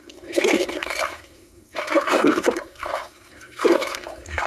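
Shallow water trickling and splashing in short, irregular bursts close to the microphone, stirred by a hand moving in it.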